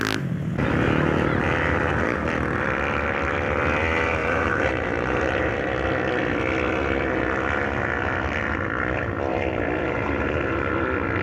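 Several motocross dirt bikes running hard and revving as they climb a steep dirt hill, their engines overlapping in a continuous, wavering drone.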